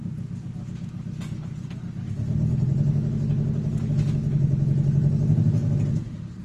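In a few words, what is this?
engine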